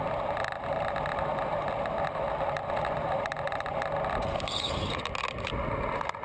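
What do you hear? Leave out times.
Wind rushing over an action camera's microphone and road noise from a road bicycle riding along a highway.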